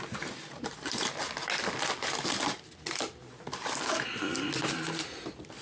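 Wrapped trading card packs crinkling and rustling as they are pulled out of a cardboard box and stacked, in several short bursts with brief pauses between.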